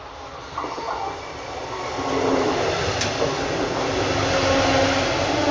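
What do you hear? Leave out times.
Passenger train passing close along the platform.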